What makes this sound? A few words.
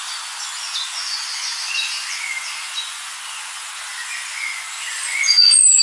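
bird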